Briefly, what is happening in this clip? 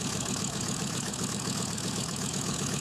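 A B-25 Mitchell bomber's Wright R-2600 radial engines running steadily at ground idle.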